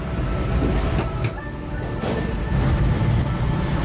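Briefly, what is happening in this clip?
Busy street traffic: motorbike and car engines rumbling past.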